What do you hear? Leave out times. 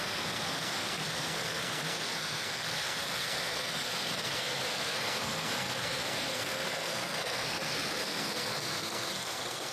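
Märklin H0 model trains running on metal M-track, a steady rushing rolling noise that swells and eases slightly.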